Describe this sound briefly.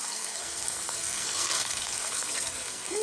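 A whole snapper sizzling in hot frying oil just after being put in the pan.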